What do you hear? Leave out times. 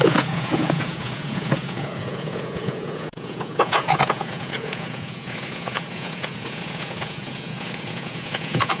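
A fork clinking and scraping against a frying pan while stirring water spinach.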